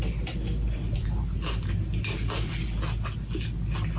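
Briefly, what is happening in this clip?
A person chewing a mouthful of burrito close to the microphone: faint, irregular mouth clicks and smacks.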